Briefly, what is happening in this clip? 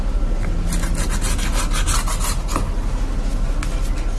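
Gloved fingers rubbing quickly back and forth over the metal midframe of a Realme C3 phone, in two runs of fast strokes with a short pause between them.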